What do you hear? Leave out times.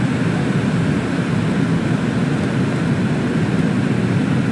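Airliner cabin noise during the descent to land: a steady drone of engine and air noise heard inside the cabin, strongest low down and unchanging throughout.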